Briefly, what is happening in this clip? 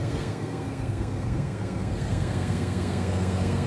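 Coach's engine running hard at highway speed, heard from inside the cab, a steady low drone with road noise.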